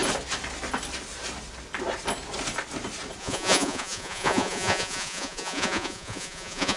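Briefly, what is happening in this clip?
Rustling and scraping as a camp stove is slid into its padded fabric carry bag and the bag is handled.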